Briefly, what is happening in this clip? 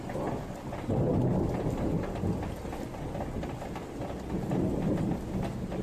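Steady rain pattering with fine drip ticks.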